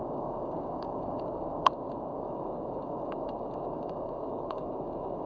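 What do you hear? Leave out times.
Underwater sound picked up by an action camera in its waterproof housing.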